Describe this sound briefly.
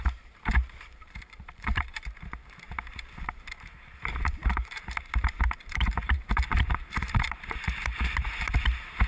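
Sliding downhill on snow: the hiss and scrape of snow under the rider's skis or board.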